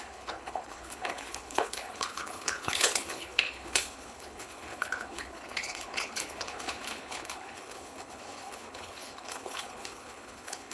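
Scattered small clicks, taps and light splashes from ferrets pawing and nosing plastic clothespins in a shallow plastic tub of water. They come thickest in the first half, then turn sparser.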